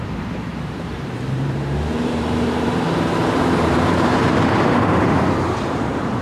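Road traffic: a passing car, its engine and tyre noise building to a peak about four and a half seconds in, then easing off.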